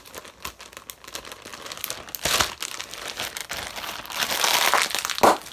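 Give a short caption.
Hands working a piece of jiggly slime and its clear plastic container: a few bursts of rustling handling noise.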